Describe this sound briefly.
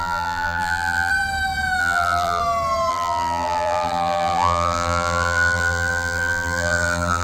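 Fire truck sirens, several at once.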